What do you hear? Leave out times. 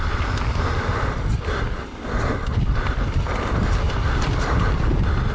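Wind buffeting a GoPro's microphone as a mountain bike rolls fast down a dirt trail, with tyre noise and scattered knocks and rattles from the bike over rough ground.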